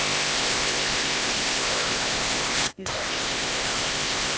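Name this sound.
static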